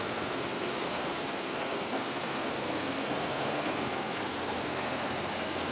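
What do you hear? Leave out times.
Single-facer corrugated cardboard machine line running: a steady, loud rushing machine noise over a low hum.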